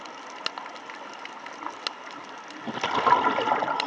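Underwater ambience with scattered sharp clicks. About three seconds in comes a louder rush of bubbling as a scuba diver breathes out through the regulator.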